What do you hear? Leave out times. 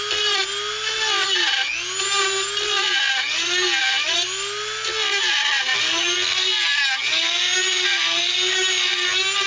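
Dremel rotary tool with a small carving bit grinding into wood, a high motor whine whose pitch sags and recovers again and again as the bit bites in and eases off.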